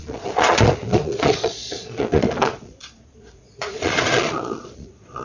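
Plastic tank of a Swan F-16 electric knapsack sprayer being handled and shifted on a concrete floor: scraping and knocking in two spells, the louder one starting about half a second in and a shorter one around four seconds in.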